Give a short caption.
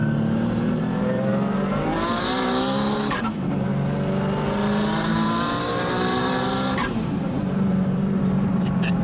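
Mitsubishi 3000GT VR-4's turbocharged V6, heard inside the cabin, revs hard through a gear with a high turbo whistle.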